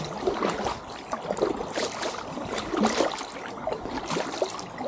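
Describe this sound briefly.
Water gurgling and splashing around a paddle and an inflatable packraft's hull in irregular small blips as the raft is paddled.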